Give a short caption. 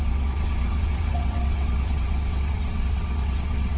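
2015 Porsche 981 Cayman GTS's 3.4-litre flat-six with factory sports exhaust and intake sound piped into the cabin, heard from the driver's seat.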